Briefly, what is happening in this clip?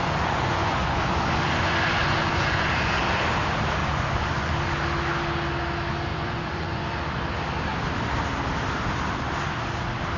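Rear distributed-power BNSF SD70MAC diesel-electric locomotives, with EMD 710 two-stroke V16 engines, running with a steady engine drone that slowly fades as they pull away.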